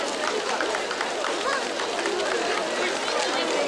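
Chatter of a large outdoor crowd of children and adults, many voices overlapping at a steady level.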